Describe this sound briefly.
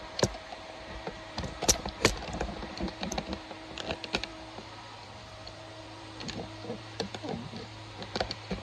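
Scattered clicks and knocks of tools and parts being handled on a wooden workbench, a few of them sharper, over a steady low hum.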